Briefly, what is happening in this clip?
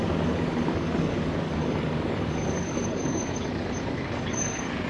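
A low-powered small car's engine pulling uphill, its pitch rising through each gear and dropping back at the shifts, heard from inside the cabin. The tyres add a steady rumble over the cobblestones.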